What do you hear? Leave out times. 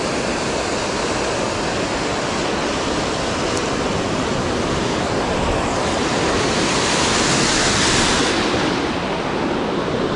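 Ocean surf washing in the shallows at the shoreline, with wind buffeting the microphone.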